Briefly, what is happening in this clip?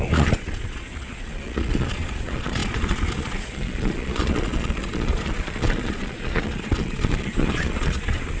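Wind buffeting the handlebar camera's microphone as a Commencal mountain bike rolls down a dirt-and-rock trail, with tyre noise and frequent knocks and rattles from the bike over the ground.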